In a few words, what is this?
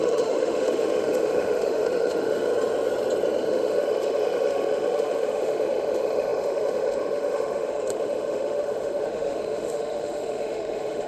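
RC truck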